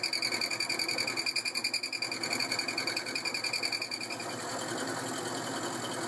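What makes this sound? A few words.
lathe milling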